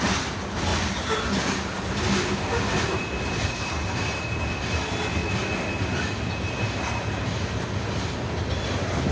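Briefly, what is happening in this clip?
Freight cars rolling past close by.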